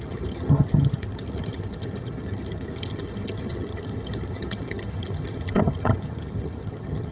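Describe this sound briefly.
Underwater ambience heard through the camera.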